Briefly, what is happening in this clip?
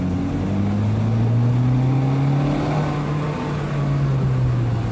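Honda Fit Hybrid's four-cylinder engine, breathing through a Kakimoto Racing aftermarket muffler, accelerating in S mode.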